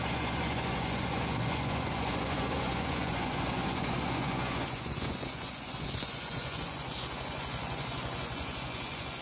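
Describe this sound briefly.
A homemade bandsaw mill running steadily.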